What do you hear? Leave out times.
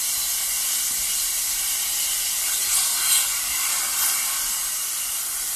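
Diced meat sizzling steadily in a large black steel pan over a wood fire, stirred with a wooden spatula, with scattered clicks and scrapes.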